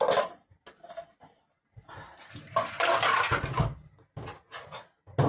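Kitchen dishes and utensils being handled and set down: a sharp clatter, a longer scraping rattle about midway, and a few more knocks near the end.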